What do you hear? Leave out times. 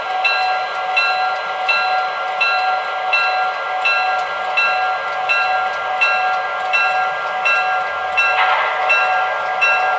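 Onboard sound of an O-scale GP9 diesel locomotive model.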